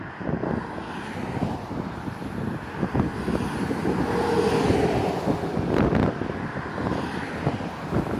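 Motorway traffic passing at speed, its tyre and engine noise swelling as a heavy lorry goes by close about four and a half seconds in, then easing off as cars follow. Wind buffets the microphone throughout.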